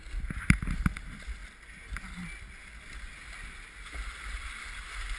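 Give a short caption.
Wind buffeting a helmet-mounted GoPro HD camera in its housing as a snowboard scrapes and slides over packed snow.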